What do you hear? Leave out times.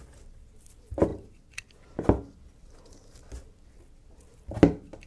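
Hands work stiff fir branches into floral foam: needles rustle and stems scrape and rub.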